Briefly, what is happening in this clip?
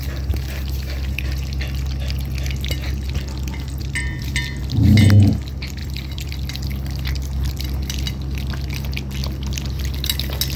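Puppies eating wet food together from a stainless steel bowl: wet lapping and smacking with small clinks against the bowl, over a steady low hum.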